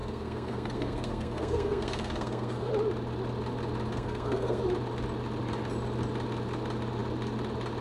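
A film projector running with a steady mechanical clatter and hum, under faint scattered voices talking.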